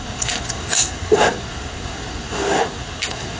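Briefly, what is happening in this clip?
Scissors snipping paper.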